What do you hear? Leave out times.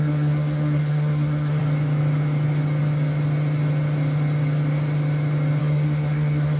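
Robotic friction stir welding machine running with a steady mechanical hum as its rotating pin tool welds the metal seam of a rocket stage adapter.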